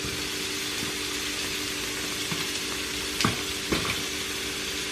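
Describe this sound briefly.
Eggs and chicken pieces sizzling in frying pans on a gas stove, a steady hiss over a low hum. A handful of sharp metal clicks.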